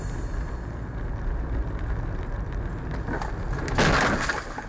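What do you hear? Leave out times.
Low rumble of a car driving, heard from inside the cabin.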